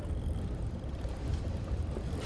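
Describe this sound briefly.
Steady low rumble of wind and boat noise on open water.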